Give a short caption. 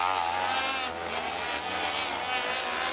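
500 cc kart cross buggies racing, several engines revving at high pitch and changing note as they accelerate and shift.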